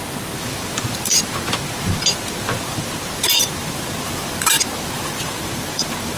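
Paintbrush clicking and tapping against the glass water jar and the watercolour paint palette: three sharp clicks a second or more apart, with fainter ticks between.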